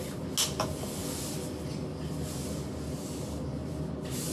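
Fingers handling a plastic AirPods charging case: one sharp click about half a second in, a smaller click just after, and a brief soft rubbing near the end, over a steady low room hum.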